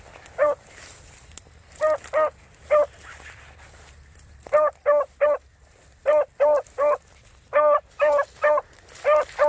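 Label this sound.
dog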